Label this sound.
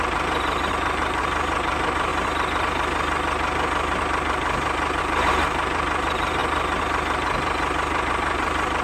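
toy tractor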